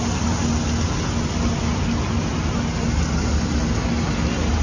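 Steady low engine hum under an even hiss, with no breaks or sudden events.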